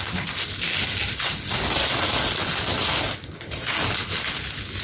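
Small plastic packets of diamond-painting drills crinkling and rustling as they are handled and sorted, with a short lull about three and a half seconds in.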